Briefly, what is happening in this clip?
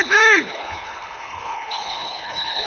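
Basketball bouncing on a hardwood gym floor amid players' and spectators' voices, echoing in a large hall.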